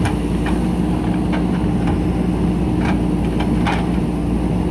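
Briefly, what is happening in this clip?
JCB 3DX backhoe loader's diesel engine running at a steady pitch while the backhoe arm digs. Scattered sharp knocks and clanks come from the bucket working against the old bridge's concrete and the earth.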